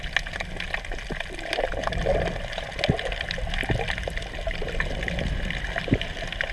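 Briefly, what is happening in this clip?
Muffled underwater sound from a camera held below the surface: water sloshing and gurgling, with irregular swells and scattered small clicks.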